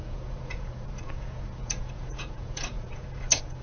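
Irregular sharp clicks from the control knobs of a Trio CS-1566A analog oscilloscope being turned, a few clicks over the seconds, over a low steady hum.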